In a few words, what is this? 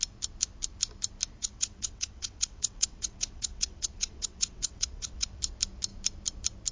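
clock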